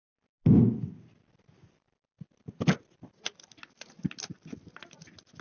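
A short high beep, then a loud deep thump just under half a second in. After a brief pause, gloved hands break open a pomegranate: a run of small, crisp crackles and clicks as the rind splits and the seeds pull loose.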